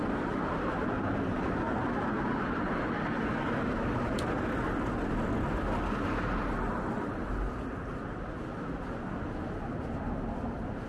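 Road traffic noise: a passing vehicle, steady for about eight seconds, then fading away. There is one sharp click about halfway through.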